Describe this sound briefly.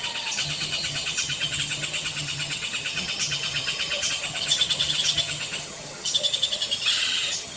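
Hoffmann's woodpecker calling: repeated fast, rolling rattled churrs, some long and held, with other birds calling behind.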